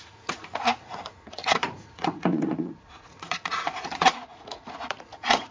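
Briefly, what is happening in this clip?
Handling clatter of an old microwave oven being readied: a string of clicks, knocks and scraping as its door is opened and its power cord is handled and the plug pushed into a wall outlet.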